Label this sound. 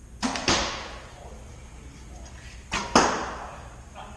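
bow and arrow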